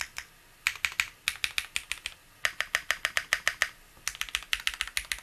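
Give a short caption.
Fast typing on an Owlabs Link65 mechanical keyboard with lubed Durock T1 Sunflower tactile switches on an aluminium plate with PCB foam and JTK Night Sakura keycaps.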